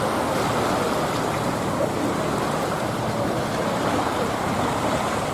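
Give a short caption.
Small waves of a calm sea washing steadily against a pebbly rock shore.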